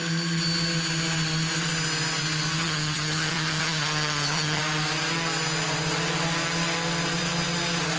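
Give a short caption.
iDEAFLY IFLY-4S drone's electric motors and propellers buzzing steadily in flight, heard from on board, with the pitch wavering slightly.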